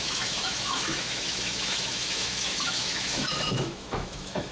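Kitchen tap running as hands are washed under it at the sink. The water shuts off about four seconds in, with a few light knocks around that moment.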